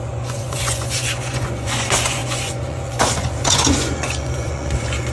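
Paper and card being handled and pressed down by hand while sticking pieces into a journal: a sharp click at the start, then several short rustles, the loudest about three and a half seconds in, over a steady low hum.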